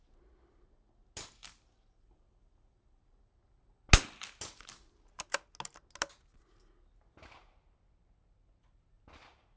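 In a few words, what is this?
rifle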